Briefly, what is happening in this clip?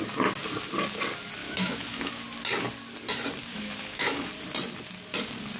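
Pieces of boiled pork frying and sizzling in hot fat in a metal wok, being browned, while a metal spatula stirs them and scrapes and knocks against the pan several times.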